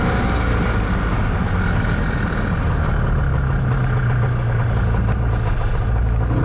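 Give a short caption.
Arctic Cat snowmobile engine running under load from on board the machine, its pitch rising and falling again and again as the throttle is worked along a rough trail.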